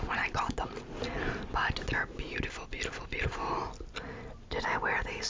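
Soft whispered speech close to a microphone, broken by scattered small clicks.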